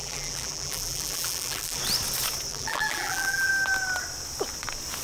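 A rooster crows once, a single held call about two and a half seconds in lasting about a second and a half, over a steady high insect drone of crickets; a few sharp clicks fall in between.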